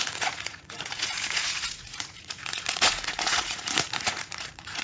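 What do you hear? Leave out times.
Foil trading-card pack wrappers being torn open and crumpled by hand.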